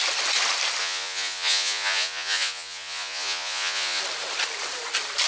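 Several shovels scraping and crunching into oil-coated beach gravel, in irregular overlapping strokes.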